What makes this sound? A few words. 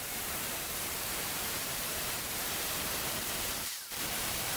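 angle grinder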